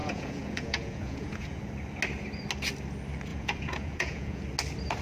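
About a dozen sharp, short clicks and taps at irregular intervals, over a faint steady low hum.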